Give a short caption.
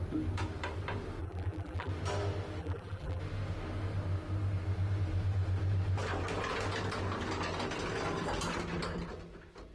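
1960 Schindler traction elevator running, a steady low hum with a few sharp clicks as the car travels.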